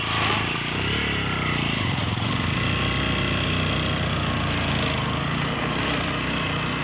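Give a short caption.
Motorcycle engine running steadily under load while climbing a rough dirt track.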